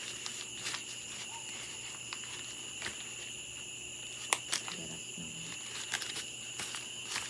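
Crickets keep up a steady high trill throughout, with scattered light clicks and rustles from plants and packaging being handled. The sharpest click comes about four and a half seconds in.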